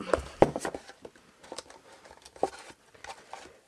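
Handling noise from a small cardstock box and satin ribbon being worked by hand on a craft desk: a cluster of light knocks about half a second in, then scattered soft clicks and rustles.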